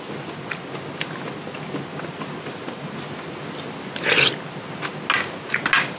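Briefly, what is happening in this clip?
A person eating noodle soup: chewing and biting with many soft mouth clicks.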